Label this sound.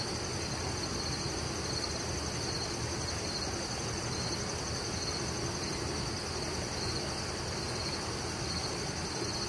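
crickets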